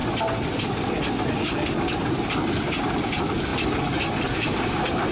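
Steam traction engine running, a steady hiss with regular exhaust beats about two a second.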